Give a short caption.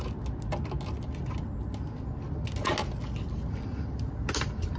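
Small plastic clicks and taps of a flathead screwdriver prying at the locking tab of a wiring-harness connector.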